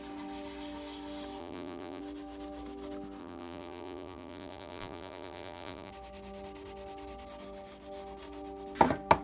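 Hand sanding with a small piece of sandpaper: quick back-and-forth rubbing strokes over the painted edge of a board. A few sharp clicks come near the end, louder than the sanding.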